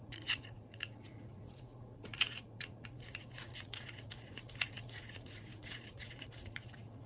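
Screwdriver turning small steel screws into the cover plate of a Proto 5449-14BL ratchet head: light scraping and clicking of metal on metal, with a handful of sharper ticks.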